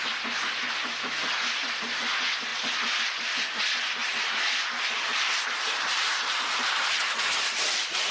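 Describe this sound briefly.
BR Standard Class 4 4-6-0 steam locomotive working up the line with its cylinder drain cocks open.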